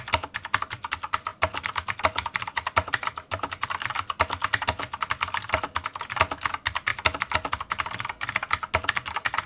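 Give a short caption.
Fast typing on a cheap Lingbao tenkeyless mechanical keyboard with clicky Gateron Blue switches: a dense, continuous clatter of key clicks.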